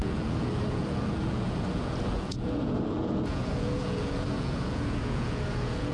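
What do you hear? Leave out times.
Single-cylinder adventure motorcycle running on the road, with heavy wind rumble on the helmet microphone.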